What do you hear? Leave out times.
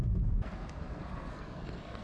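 Low rumble of a car's engine and road noise heard inside the cabin while driving.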